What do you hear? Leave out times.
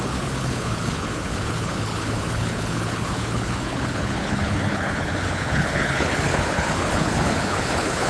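Steady rushing of river water over a shallow, rippling channel mixed with road traffic noise.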